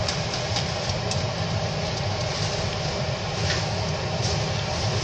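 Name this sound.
whisk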